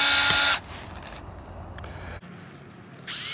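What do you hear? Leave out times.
Cordless drill with a socket bit running steadily, turning the trim gear to feed the toothed trim belt through the housing.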